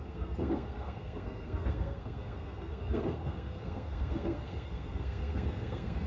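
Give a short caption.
E233 series electric multiple unit running along the track, heard from inside the driver's cab: a steady low rumble with repeated clicks as the wheels cross rail joints.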